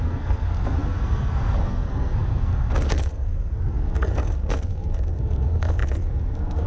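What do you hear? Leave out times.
Wind buffeting a GoPro's microphone at around 20 to 30 mph, a steady, heavy low rumble, mixed with highway traffic running alongside.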